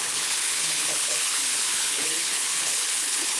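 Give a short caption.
Shredded cabbage and monjayaki ingredients sizzling steadily on a hot iron teppan griddle while metal spatulas chop and scrape them into a ring, with a few light spatula ticks.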